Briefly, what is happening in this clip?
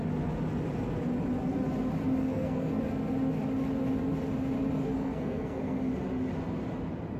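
Electric locomotive hauling a rake of passenger coaches as it departs and pulls past. It runs with a steady drone and several tones that slide in pitch, and it gets louder as the train gathers way.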